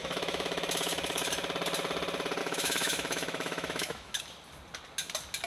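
Airsoft electric gun firing one long full-auto burst, a rapid even rattle with a motor whine, for about four seconds before it stops suddenly. A few sharp clicks follow near the end.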